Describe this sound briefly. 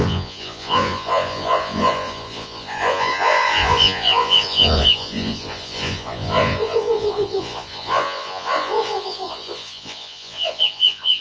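Domestic chickens clucking on and off, with short runs of rapid high chirps several times.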